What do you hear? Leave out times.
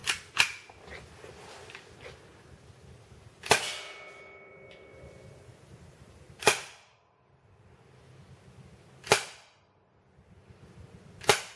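Gletcher APS Stechkin 6mm blowback airsoft pistol fired in single shots, each a sharp crack with a short echo.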